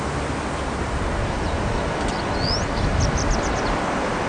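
Steady outdoor background rumble with a bird calling over it. It gives a high rising whistle about two and a half seconds in, a quick run of short high notes, and another rising whistle near the end.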